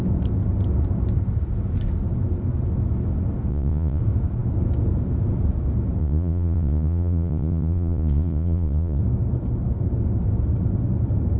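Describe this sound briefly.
Car driving along a highway: a steady low rumble of tyres and engine, with a few faint ticks.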